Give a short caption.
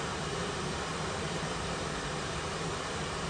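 Pink noise from the Żłob Modular Entropy analog Eurorack module.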